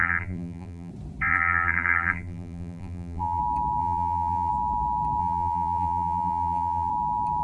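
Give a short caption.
Emergency Alert System broadcast.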